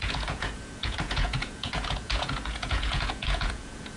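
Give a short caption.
Typing on a computer keyboard.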